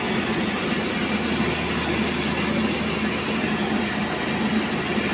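Truck-mounted mobile rice mill running steadily: its engine and belt-driven milling machinery make a loud, even mechanical din while milling palay into rice.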